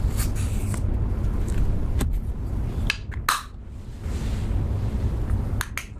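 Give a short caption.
A plastic spatula scraping cream eyeshadow out of a clear plastic compact and dabbing it onto clear slime, with scattered small scrapes and clicks of the plastic compacts being handled, over a steady low hum.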